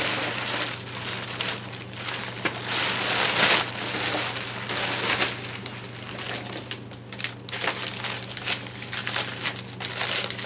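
Clear plastic bag crinkling and rustling in irregular bursts as items are pulled out of it and handled.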